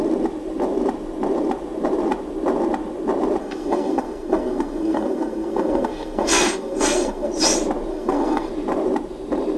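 Recorded heart sounds of a mitral regurgitation murmur: a whooshing noise that swells with each heartbeat, about three beats every two seconds. A few short scratchy noises come about two-thirds of the way through.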